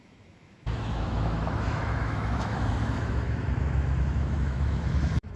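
Street traffic with a vehicle engine running close by, a steady low hum over road noise. It starts abruptly about a second in and cuts off abruptly near the end.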